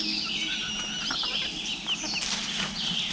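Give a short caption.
Hens clucking faintly, in short scattered calls, with light birdsong behind them.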